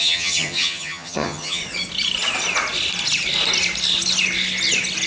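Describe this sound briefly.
Small birds fighting, calling loudly with a dense, rapid chatter of harsh chirps and squawks.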